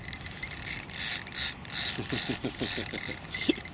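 Carp spinning reel's drag clicking as a hard-running fish pulls line off the spool, with a quick run of short rising squeaks about two seconds in.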